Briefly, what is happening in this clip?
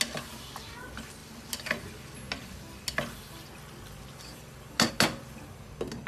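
Wooden spoon stirring chicken pieces in a nonstick pot, knocking and scraping irregularly against the pot over a steady sizzle of the chicken frying.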